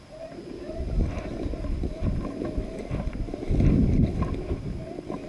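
Footsteps swishing and crunching through tall dry grass and brush, with wind buffeting the body-worn microphone. The heaviest steps come about three and a half seconds in.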